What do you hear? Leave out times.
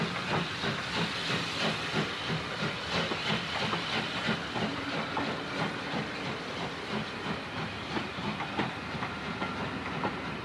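Caledonian Railway 439 Class 0-4-4T steam tank engine working hard past.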